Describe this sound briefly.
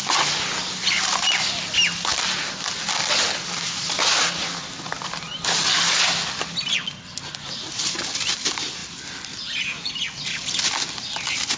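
Hands scooping and crumbling dry brown dirt mixed with powdery cement.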